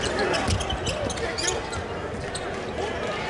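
On-court sounds of a basketball game with almost no crowd: sneakers squeaking on the hardwood and the ball bouncing during a scramble under the basket, with many short sharp squeaks and knocks.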